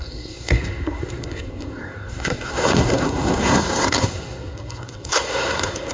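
Clear packing tape being peeled off a cardboard box: a rasping tear lasting about two seconds near the middle. Sharp knocks from the box being handled come about half a second in and again near the end.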